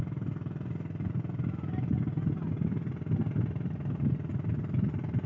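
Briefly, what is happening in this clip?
An engine drones steadily throughout.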